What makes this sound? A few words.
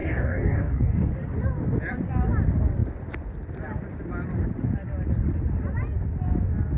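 wind noise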